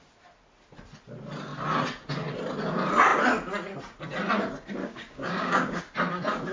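Bichon Frise dogs growling and grumbling in play as they tussle, starting about a second in and going on in uneven rising and falling runs.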